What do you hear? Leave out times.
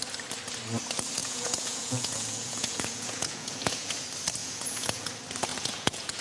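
Cave ambience: water dripping from the cave roof close up in many irregular drips, with insects buzzing and bats calling in the background.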